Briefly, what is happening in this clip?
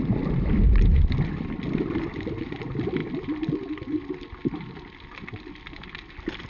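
Muffled underwater water noise picked up by a submerged camera.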